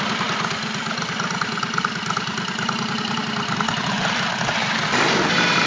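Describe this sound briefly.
Predator 670 V-twin engine of a John Deere 214 mud mower running under way.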